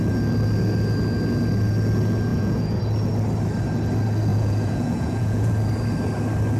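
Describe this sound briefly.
Airliner cabin noise in flight: the steady, loud drone of the jet engines and rushing air, with a constant low hum underneath.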